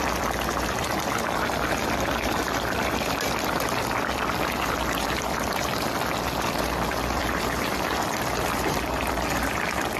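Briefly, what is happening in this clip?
Fish and root vegetables in broth simmering in a wide metal pan, a steady bubbling with a few sharp clicks.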